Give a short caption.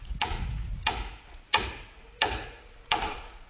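Steady hammering on the roof framing.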